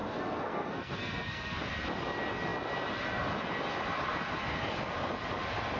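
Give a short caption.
Boeing 737's CFM56-7B turbofan engines spooling up to takeoff thrust for the takeoff roll.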